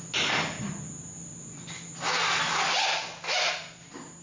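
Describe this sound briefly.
Hand handling of a power drill and bit: clicks and short rasping scrapes as a bit is fitted into the drill's chuck and the chuck is turned by hand. The drill motor is not running.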